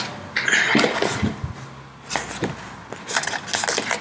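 Scattered light clicks, taps and rustling of a plastic cutting mat and thin cardstock being handled after a finished draw-and-cut job, with a short papery rustle about half a second in and more clicking near the end.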